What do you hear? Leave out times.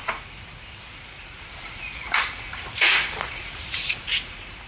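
A child's bicycle being handled and climbed onto: scattered light clicks and knocks.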